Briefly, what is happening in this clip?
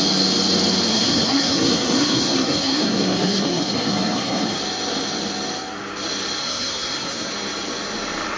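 A metal lathe runs and its tool cuts an aluminium part. It makes a steady motor whine with the hiss of the cut on top.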